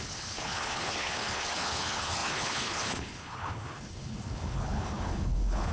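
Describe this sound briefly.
Electric power tool running under load with a steady whine and a hissing cutting noise.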